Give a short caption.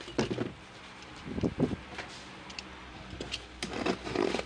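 Plastic courier mailer being torn open and its wrapping crinkled by hand: irregular rustling, tearing and sharp little clicks and knocks.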